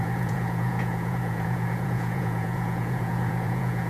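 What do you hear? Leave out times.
A quiet, steady low hum over faint hiss: room tone.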